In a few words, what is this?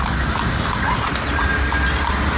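horse hooves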